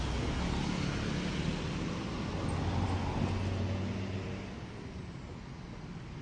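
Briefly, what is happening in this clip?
Road traffic passing close by: cars, motorbikes and minivans driving past, their engine hum swelling and fading as each goes by.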